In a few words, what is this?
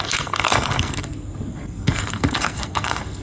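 plastic packaging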